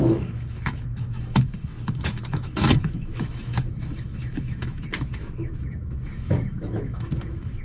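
Plastic weather cover being peeled off a car's inner door panel: rustling and crackling as the sheet pulls free from its adhesive, with a louder burst at the start and another about two and a half seconds in, and scattered small clicks and ticks.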